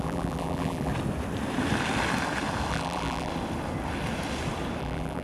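Blizzard wind buffeting the microphone: a steady low rush of noise, with a swell of higher hiss about two seconds in.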